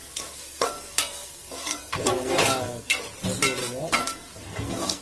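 Metal slotted spatula scraping and tapping around an aluminium pan, stirring onion-tomato masala with ginger-garlic paste and turmeric as it fries in oil, with a sizzle beneath the irregular strokes. Two short wavering tones come around the middle.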